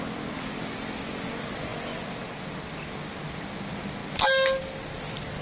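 A single air rifle shot about four seconds in: a sharp crack followed by a brief metallic ring.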